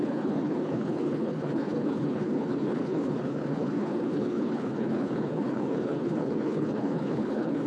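Steady, unbroken low hum with hiss: the room's constant background noise, with no other events.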